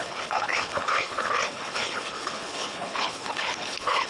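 A dog panting in short, quick noisy breaths, starting about half a second in, with a few sharp clicks in the second half.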